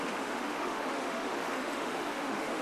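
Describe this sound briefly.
Steady rush of river current running over shallow riffles.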